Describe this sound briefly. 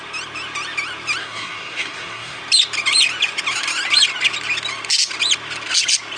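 A flock of budgerigars chattering and warbling, with louder spells of sharp chirps and squawks.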